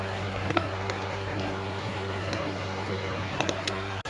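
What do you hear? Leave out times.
Floodwater running across a street as a steady rushing noise.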